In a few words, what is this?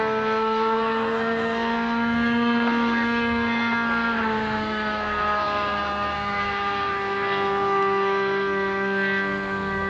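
model airplane engine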